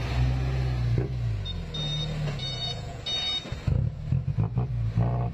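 Loaded diesel truck with an eight-pipe exhaust, revving as it pulls along a muddy track, its engine note rising and falling. Three short high beeps come about one and a half to three seconds in.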